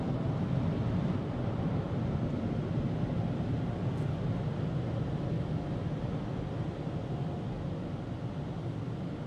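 Steady rushing, rumbling noise inside a car's cabin, slowly fading.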